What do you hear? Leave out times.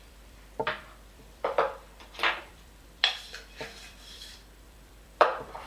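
Metal espresso tools (portafilter, filter basket and coffee scoop) being handled and set down on a countertop: about a dozen irregular clinks and knocks.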